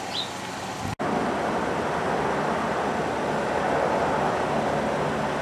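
Steady outdoor background noise of road traffic, broken by a momentary drop to silence a little over half a second in, after which it runs on somewhat louder.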